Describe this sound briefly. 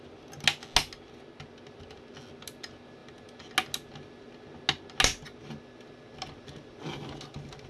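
Irregular clicks and taps of the plastic casing and knobs of an M-Audio Fast Track Pro audio interface being handled and set down on a workbench during disassembly, over a steady low hum.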